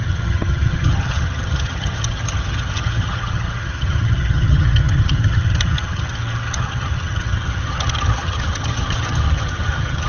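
Wind buffeting the microphone in a squall at sea, with rain and spray hitting. The low rumble swells about four and a half seconds in and eases after, and scattered drop hits sound throughout.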